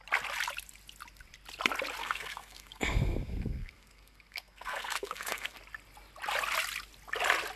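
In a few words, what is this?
water splashing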